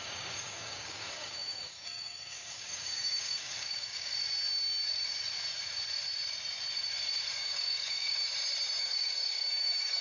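Container freight train rolling past close by, its wagon wheels giving a steady high-pitched squeal over the rumble of the wagons. The sound cuts off abruptly near the end.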